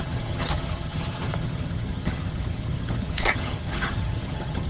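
Two sharp clicks, one just under a second in and a louder quick double click about three and a half seconds in, over a steady low hum.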